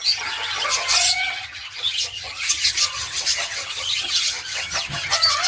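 A flock of small parrots, lovebirds among them, chattering in an aviary: a dense, overlapping stream of short shrill chirps and squeaks with a few rising calls. A soft low thud about four and a half seconds in.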